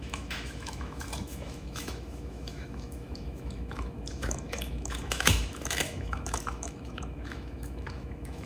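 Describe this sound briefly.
Belgian Malinois chewing on a beef rib bone: irregular sharp crunches and cracks as its teeth work the bone.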